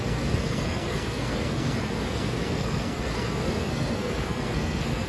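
Steady low rumbling noise of an underground railway platform, even in level with no breaks or changes.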